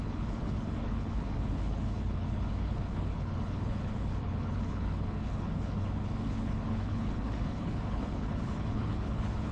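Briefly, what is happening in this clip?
Semi-truck's diesel engine running steadily on the road, a low, even drone that holds its pitch throughout.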